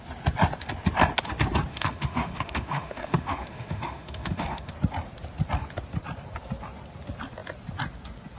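Hoofbeats of a two-year-old quarter horse running on loose arena dirt, a quick run of strides that are louder at first and fade as the horse moves away.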